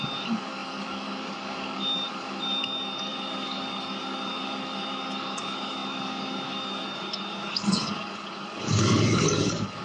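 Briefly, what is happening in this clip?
Syil X7 CNC vertical mill machining a metal block under flood coolant.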